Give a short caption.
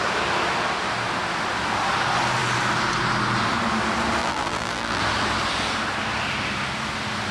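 A motor vehicle running nearby.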